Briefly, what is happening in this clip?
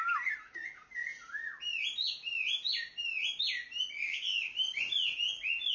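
Chinese hwamei singing: loud, varied whistled phrases and quick trills, broken by short pauses.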